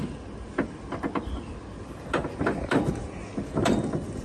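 Irregular sharp knocks and clanks, about a dozen hits spread unevenly, the loudest two close together near the end.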